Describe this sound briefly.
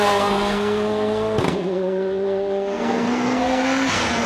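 Renault Clio hill-climb race car's engine at full throttle, climbing in pitch through each gear and dropping at quick upshifts, with sharp cracks at several of the shifts.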